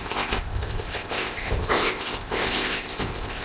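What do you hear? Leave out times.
Grey plastic mailing bag crinkling as hands grip, crumple and open it, in irregular bursts of rustling.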